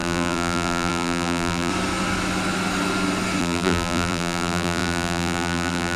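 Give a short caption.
Honiture Q5 robot vacuum running in edge-cleaning mode along the wall, its suction fan and brushes giving a steady hum with a high whine.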